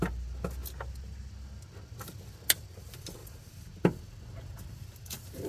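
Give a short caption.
Scattered clicks and knocks of gloved hands working the new accelerator cable's plastic fitting and the wiring around it.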